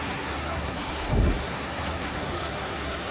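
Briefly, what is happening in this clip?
Steady churn of a trackless water-ride boat moving across choppy lagoon water, with faint voices in the background.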